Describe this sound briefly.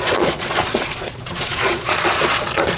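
Cardboard box and packing inserts rustling and scraping as a small sewing machine is slid up out of its box, with a couple of sharper knocks.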